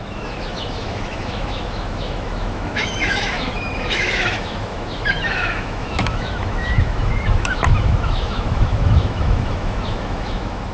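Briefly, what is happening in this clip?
Juvenile gulls calling.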